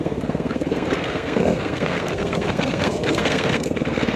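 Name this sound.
motorcycle engine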